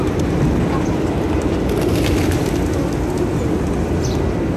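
A flock of feral pigeons cooing and flapping over a steady background of crowd noise, with a louder rush of noise about two seconds in.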